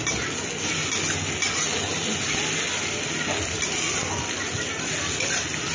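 Onions, tomatoes and green chillies sizzling in oil in a metal kadai as a metal spatula stirs and turns them, with a few sharp clinks of the spatula against the pan.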